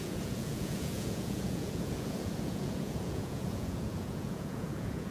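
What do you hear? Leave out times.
Ocean surf breaking and washing up a sandy beach.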